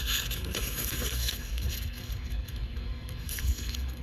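A small square of origami paper being folded in half and creased by hand: soft paper rustling with a few sharp crackles and taps, the sharpest about three quarters of a second in.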